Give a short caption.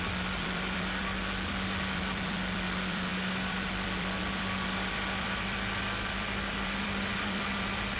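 Onboard sound of a race vehicle's engine held at high revs through a lap.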